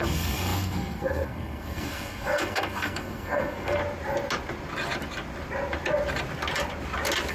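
Sharp clicks and knocks of push-on spade terminals being pressed onto a microwave oven's high-voltage capacitor by hand, with short squeaks of the parts and wires being worked, over a steady low hum.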